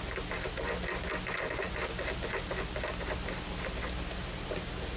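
Rapid small metallic clicks and scratches of a threaded SMA antenna connector being screwed onto the analyzer's port, a quick patter that dies away after about three seconds.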